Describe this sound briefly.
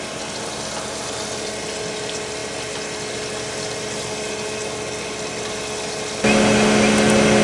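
Crankshaft grinder running, its wheel and the Cummins L10 crankshaft turning with coolant flowing over the journal: a steady machine hum with a hiss of liquid.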